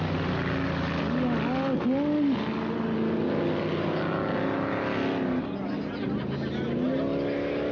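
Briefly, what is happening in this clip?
Engines of 4400-class off-road race cars revving up and down again and again, their pitch rising and falling as the cars work around the course, with voices mixed in.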